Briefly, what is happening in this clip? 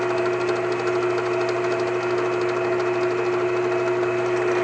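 Drill press motor running steadily with a constant hum while a 7/32-inch bit bores a hole about 5/8 inch deep into a wooden ball.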